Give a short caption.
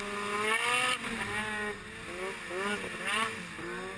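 Snowmobile engine running at speed, its pitch wavering up and down with the throttle.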